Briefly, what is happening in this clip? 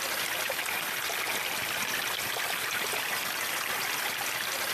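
Waterfall pouring over rock into a pool: a steady rush of splashing water, mostly hiss with little low rumble.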